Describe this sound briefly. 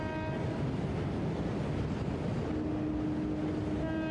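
Indian Railways WAP-4 electric locomotive sounding its horn as it passes hauling a freight train.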